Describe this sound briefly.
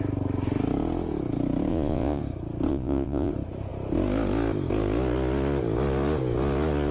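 Kawasaki KFX 450R quad's single-cylinder four-stroke engine running hard under load, the revs rising and falling again and again with the throttle. A few sharp knocks and rattles break in along the way.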